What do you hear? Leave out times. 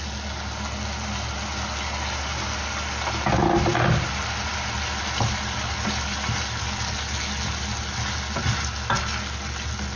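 Minced beef with onion and tomato-pepper paste sizzling in a stainless steel pot, with a splash of just-boiled water added, stirred with a wooden spoon that clicks against the pot now and then.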